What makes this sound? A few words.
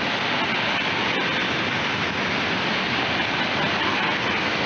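train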